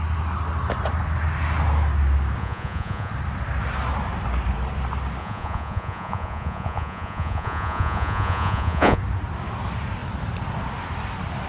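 Low rumble of road traffic going by, swelling and fading, with a single sharp click about nine seconds in.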